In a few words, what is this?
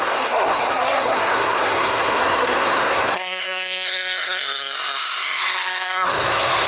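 truck horn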